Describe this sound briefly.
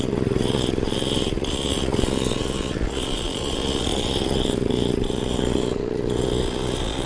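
Honda Ruckus scooter's small four-stroke single-cylinder engine running steadily at cruising speed, with rumble from riding over a gravel road.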